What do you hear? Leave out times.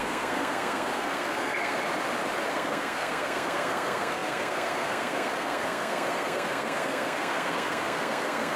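Running water of a stream in the valley below: a steady, even rushing hiss.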